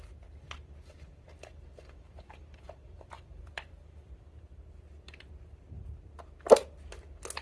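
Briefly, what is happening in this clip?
Hands kneading, squeezing and pressing a ball of glossy clear slime mixed with makeup, giving irregular sharp pops and clicks.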